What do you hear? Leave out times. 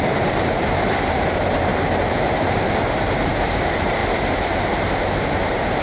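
Sea surf washing against shoreline rocks, a steady rush of water, with wind buffeting the microphone.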